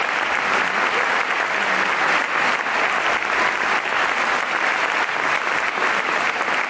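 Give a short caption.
A large concert audience applauding: dense, steady clapping that holds at an even level throughout.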